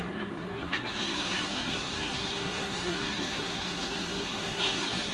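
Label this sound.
sizzling meat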